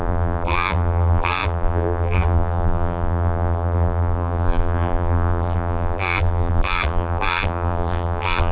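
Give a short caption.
Common raven calling.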